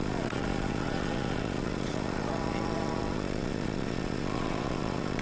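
A steady low drone, like a running motor, with a single sharp click about half a second in.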